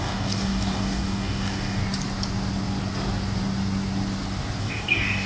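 African grey parrot's beak picking at a nut shell, a few faint clicks, with a short chirp about four and a half seconds in, over a steady low background hum.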